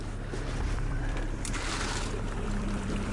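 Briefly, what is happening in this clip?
Boat's outboard motor running steadily, an even low hum that does not change, with a few sharp knocks on the boat scattered through.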